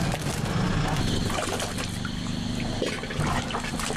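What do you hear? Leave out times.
Water pouring and splashing onto large banana leaves as they are rinsed, with scattered clicks as the leaves are handled.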